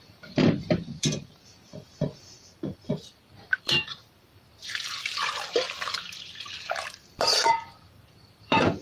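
A metal ladle scrapes and knocks against a stainless-steel mesh strainer sitting on a pot, in a series of sharp clicks. About halfway through, broth is poured through the strainer and splashes into the pot for two seconds or so. Then two louder metal knocks follow.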